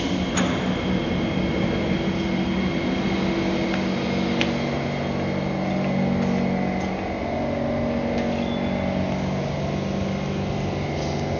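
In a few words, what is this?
train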